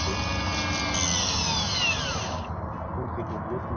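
Cordless multivolt grinder-type tool fitted with a bracket slot-milling head, its motor and cutter whining and falling in pitch as it spins down, dying out about two and a half seconds in.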